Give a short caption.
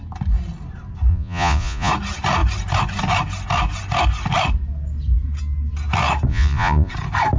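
Hacksaw blade cutting into a thin stainless steel rod, notching the barb of a homemade fishing hook.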